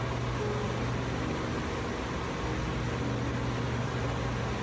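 Steady low mechanical hum of running machinery, even throughout.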